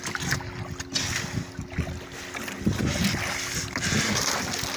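Rustling plastic bag and soft knocks against a styrofoam cooler as a ribbon fish is handled and packed into it, over a steady low hum.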